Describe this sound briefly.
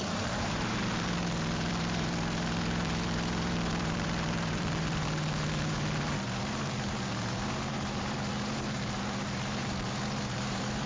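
Dragster engine running very loud at a steady idle.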